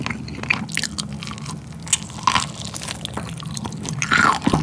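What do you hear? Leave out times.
Close-miked biting and chewing of basil-pesto-coated chicken: a run of crunchy bites and moist chewing.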